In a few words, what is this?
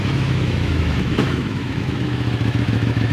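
engine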